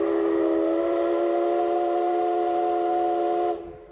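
Steam whistle of JNR C56 class locomotive No. 160 giving its departure whistle: one long, loud blast of several tones sounding together, cutting off shortly before the end.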